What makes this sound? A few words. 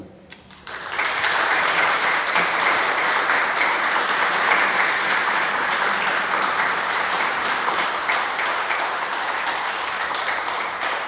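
audience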